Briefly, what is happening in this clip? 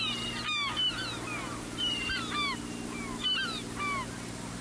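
A flock of birds calling: many short chirping calls overlapping all the way through, over a faint steady low hum.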